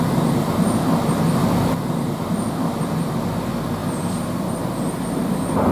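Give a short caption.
Street ambience: a steady low rumble of road traffic.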